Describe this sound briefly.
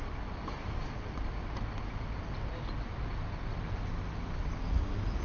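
Steady low rumble of road traffic.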